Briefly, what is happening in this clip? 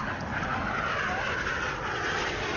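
Formation of Aermacchi MB-339 jet trainers with turbojet engines roaring overhead during an aerobatic display.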